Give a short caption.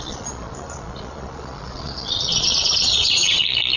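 Birds calling.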